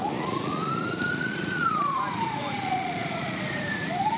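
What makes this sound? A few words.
siren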